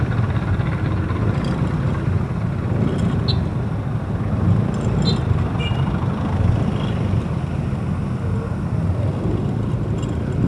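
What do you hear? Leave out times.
Motor scooter riding in town traffic: a steady engine hum and road noise, with the surrounding traffic.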